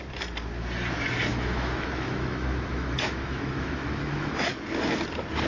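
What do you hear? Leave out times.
Driveway kerbstone work: stone and tools scraping, with frequent sharp knocks.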